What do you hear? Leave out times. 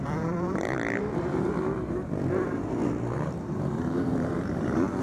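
Motocross dirt bike engines revving, the pitch rising and falling as the throttle is worked.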